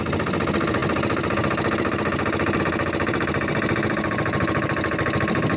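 Engine of a motorized bangka outrigger boat running steadily under way, with a fast, even pulse of firing strokes.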